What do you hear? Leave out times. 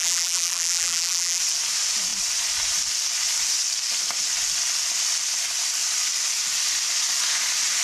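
Seasoned ribeye steaks searing in olive oil in a smoking-hot cast iron skillet: a steady, loud sizzle.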